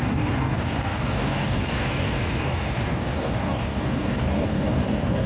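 Semi-truck cruising at highway speed: steady engine and road rumble heard from inside the cab.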